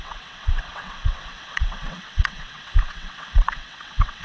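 Steady rain hiss with scattered sharp drips from the trees overhead. A soft low thump repeats about every 0.6 s underneath.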